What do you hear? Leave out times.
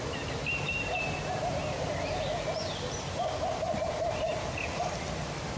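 Songbirds chirping and singing at dusk.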